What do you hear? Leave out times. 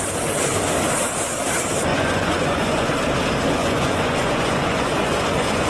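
Agronic MR820 round baler-wrapper running off a Fendt Farmer 311 tractor: a loud, dense, steady mechanical clatter.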